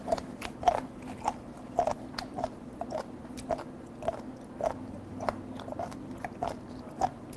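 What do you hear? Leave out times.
A person chewing a mouthful of fermented skate (hongeo) close to the microphone.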